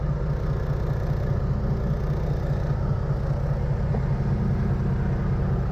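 Semi truck's diesel engine idling close by, a steady low rumble.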